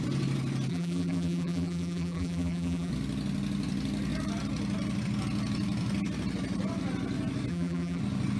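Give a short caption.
Cruiser motorcycle engine idling steadily with a loud, even low note.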